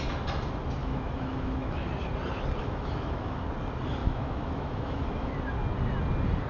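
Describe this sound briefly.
Steady low rumble of wind and distant city traffic on an action camera's microphone high up in the open.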